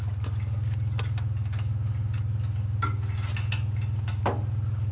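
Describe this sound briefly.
A truck driving: a steady low engine and road drone, with scattered sharp rattles and clicks.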